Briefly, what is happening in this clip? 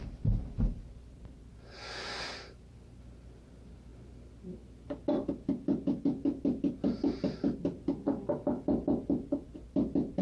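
Knife chopping vegetables on a cutting board.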